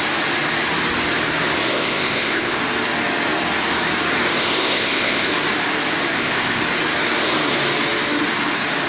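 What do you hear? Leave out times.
Upright vacuum cleaner running steadily over carpet.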